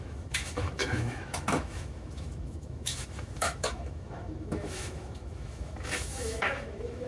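Hard plastic multimeter test clips and test leads being handled and set down on a tabletop: a scattered string of light clicks and knocks, with a brief rustle about five and a half seconds in.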